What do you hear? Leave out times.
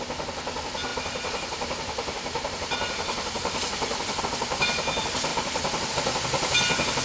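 Steam locomotive NYS&W 142, an SY-class 2-8-2, approaching and growing louder.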